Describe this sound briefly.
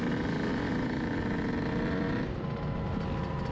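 Off-road engine running at a steady cruise, with wind rush underneath.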